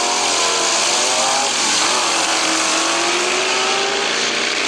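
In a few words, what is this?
drag car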